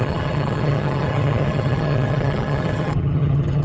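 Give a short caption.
Tractor engine running steadily under load while pulling a working manure spreader that flings out manure, a loud low hum.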